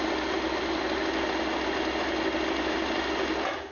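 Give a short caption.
W6 Wertarbeit N1615 domestic electric sewing machine running steadily, sewing a honeycomb stretch stitch.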